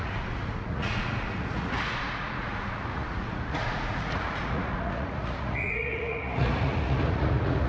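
Ice hockey play heard close to the goal: skate blades scraping and spraying on the ice, with stick and puck knocks. About five and a half seconds in there is a short whistle blast.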